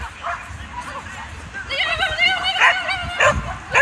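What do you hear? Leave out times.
Dogs barking and yipping in short, repeated barks.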